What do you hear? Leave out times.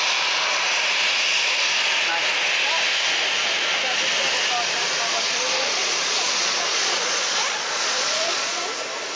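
Jet engines of a Singapore Airlines Airbus A380 running during pushback.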